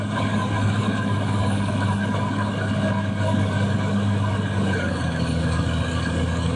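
Caterpillar D6R XL bulldozer's diesel engine running steadily as the dozer tracks along the cut, with mechanical clatter over the drone. The engine note shifts about two-thirds of the way through and drops in level near the end.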